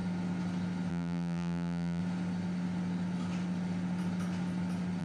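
Steady low machine hum, unchanging throughout, with a few faint light clicks.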